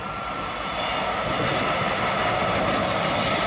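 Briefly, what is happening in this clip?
East Midlands Trains Class 158 diesel multiple unit 158777 passing: its diesel engine and wheels on the rails grow louder as it approaches.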